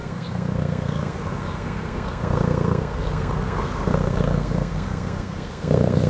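Cat purring, a steady low buzz that swells and eases with each breath, about one cycle a second.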